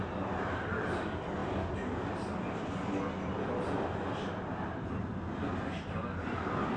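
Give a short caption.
Train running along the track while a freight train passes on the adjacent line: a loud, steady rumbling rush of wheels and passing wagons, with a few faint clicks.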